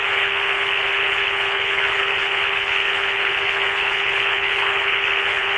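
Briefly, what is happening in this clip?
Steady radio static from an open channel between transmissions: an even hiss with a constant low hum tone underneath, unchanging throughout.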